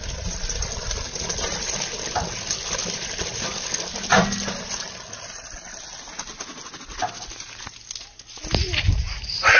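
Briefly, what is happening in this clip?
Steel lever-handle borehole hand pump being worked.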